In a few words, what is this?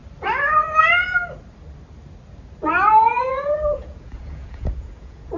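cat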